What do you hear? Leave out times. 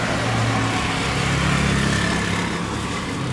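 The two Rolls-Royce Trent 7000 jet engines of an Airbus A330-900 at takeoff thrust during the takeoff roll, heard from a distance as a steady rumbling rush with a low hum.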